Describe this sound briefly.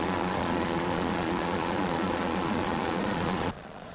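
Street sweeper truck running with a steady loud mechanical drone as its rotating side brush sweeps through floodwater.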